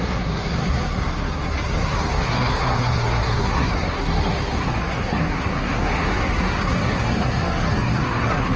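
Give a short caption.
MAN truck's diesel engine running at low speed as it hauls a low-loader trailer of boulders, the engine note shifting now and then.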